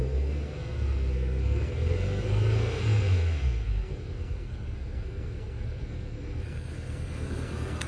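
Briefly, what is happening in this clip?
2012 Kia Rio's 1.6-litre GDI four-cylinder engine running.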